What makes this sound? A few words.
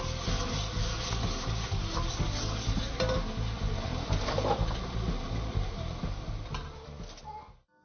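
frying food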